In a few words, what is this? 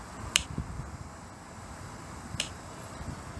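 screen tap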